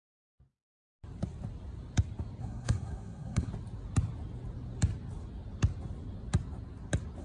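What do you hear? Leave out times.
Soccer ball being juggled.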